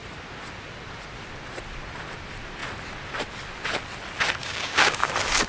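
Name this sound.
footsteps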